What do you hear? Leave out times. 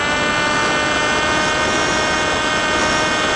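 Electric motor and propeller of a Popwing foam flying wing running in flight, picked up by its onboard camera with wind rush over it.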